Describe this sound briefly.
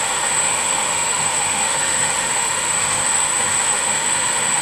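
Boutelje Honey Auger running steadily as it grinds blocks of crystallised honey: a constant machine hum with a thin high whine held over it.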